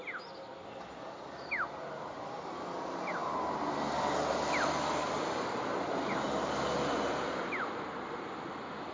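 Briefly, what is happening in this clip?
Road traffic passing.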